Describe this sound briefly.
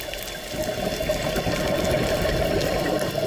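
Underwater sound picked up by a dive camera in its housing.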